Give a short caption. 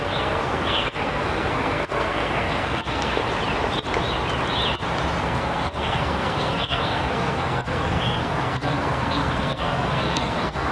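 Outdoor wetland ambience.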